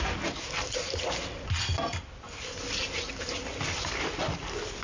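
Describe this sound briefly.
Kitchen handling sounds: scattered clinks and knocks of a metal tray, bowls and cutlery on a table while raw chickens are handled, with a brief scraping rustle and one sharper knock late on.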